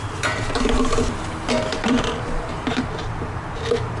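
Light plastic clicks and knocks from handling the transmission dipstick and a plastic funnel fitted into the dipstick tube, a handful of separate taps, the sharpest near the end, over a faint low hum.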